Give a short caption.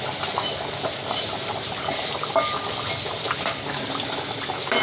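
Goat korma gravy boiling in a metal pot: a steady bubbling and crackling.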